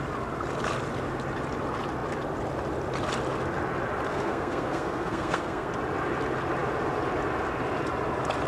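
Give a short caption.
Jet airliner on final approach, its engine noise a broad steady rush that grows slowly louder as it nears, over a constant low hum and a few faint ticks.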